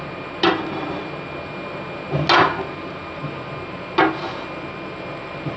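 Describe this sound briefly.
Iron tawa, turned upside down over a gas burner, knocking now and then against the burner's metal pan support as it is moved around over the flame: about six sharp knocks spread out irregularly.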